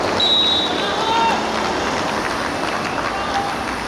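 A referee's whistle blown once, a short shrill blast about half a second in, over players' shouts and a steady outdoor background hubbub.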